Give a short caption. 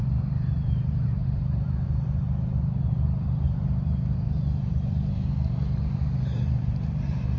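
Steady low motor-like hum.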